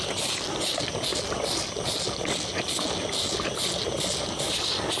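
Bottle calf sucking milk replacer from a large feeding bottle, a steady rhythm of slurping sucks about two to three times a second.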